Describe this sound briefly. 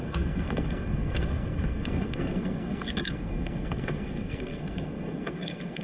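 Small plastic clicks and light rattling from a plastic tackle box and tiny fishing-rig parts being handled.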